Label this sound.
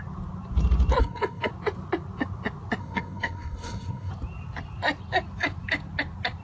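toddler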